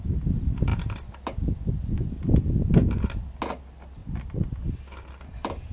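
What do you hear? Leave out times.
Scattered metallic clicks and taps of a wrench or pliers working on a plastic water-filter fitting as it is tightened.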